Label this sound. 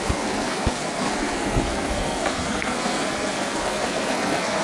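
stream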